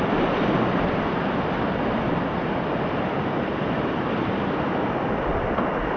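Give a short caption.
Steady rush of whitewater rapids, with low rumbling buffeting on the microphone.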